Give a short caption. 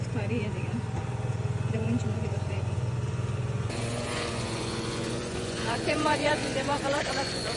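Lawn-care machinery running.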